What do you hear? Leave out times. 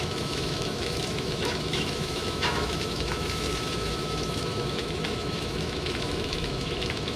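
Snapper fillets sizzling in melting butter and oil in a hot metal pan on a grill, a steady frying hiss. Now and then a metal spatula clicks and scrapes against the pan.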